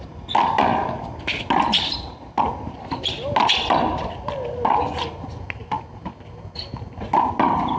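Handball rally: a small rubber handball struck by open hands and smacking off concrete walls and floor, about ten sharp slaps at uneven spacing, each ringing in the walled court, the last two close together near the end.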